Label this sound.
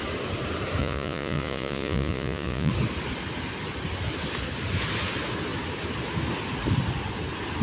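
ocean waves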